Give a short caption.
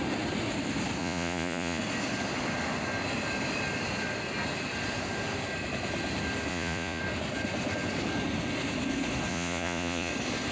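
Long freight train of covered hopper and autorack cars passing close by, its wheels running steadily and loudly over the rails.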